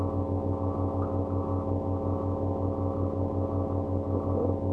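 Steady electrical hum with a stack of overtones and a fast, even pulsing in its lowest note, typical of mains hum or ground-loop buzz in the sound system.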